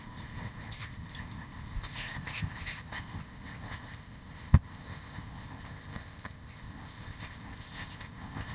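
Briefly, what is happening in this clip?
Low, steady wind and water noise on a boat at sea.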